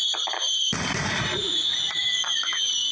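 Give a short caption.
Aerial fireworks exploding at a distance: a few sharp cracks.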